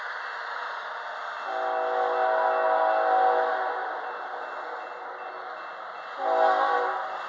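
Air horn of an approaching BNSF GE ES44C4 diesel locomotive, several tones sounding together: a long blast of about three seconds, then a short blast about six seconds in, part of the long-long-short-long grade-crossing signal. The steady rushing noise of the oncoming train runs underneath.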